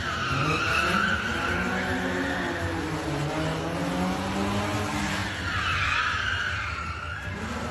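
BMW police car drifting: its tyres squeal in one long stretch at the start and again about five and a half seconds in, over the engine revving up and down.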